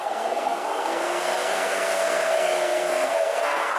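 SUV engine revving hard under load in deep mud, wheels churning. The revs climb in the first half second, hold high with a slight rise, then drop off near the end.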